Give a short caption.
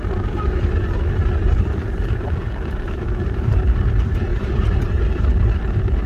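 Steady engine and road rumble heard from inside a moving car's cabin.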